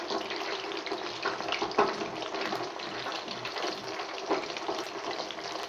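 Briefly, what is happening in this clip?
Chicken pakoras deep-frying in hot oil in a steel wok: a steady sizzle dotted all through with small crackles and pops.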